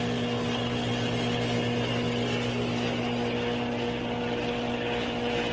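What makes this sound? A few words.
machine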